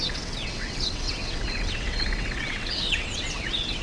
Chernobyl Zone, Ukraine - Malenki-Minki / Storm
the end of storm in the Chernobyl Zone.
Zoom H4, soundman